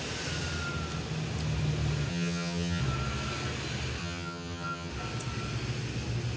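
A low, steady rumble like a motor vehicle's engine running, with faint short high-pitched tones that come and go.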